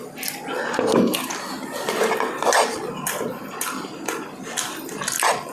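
Close-up eating sounds from pork rib caldereta: wet chewing and lip smacks, with irregular sharp clicks of a spoon against a plate. The loudest click comes about a second in.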